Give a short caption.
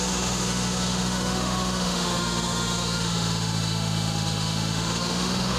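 John Deere 5050 D tractor's three-cylinder diesel engine running hard under heavy load while pulling a fully loaded trolley.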